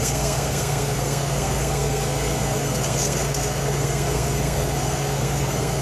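Steady low hum of a wood-burning stove's heat reclaimer fan, with a few faint clicks as an eyeshadow palette case is handled and opened.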